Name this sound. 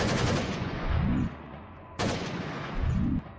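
gunfire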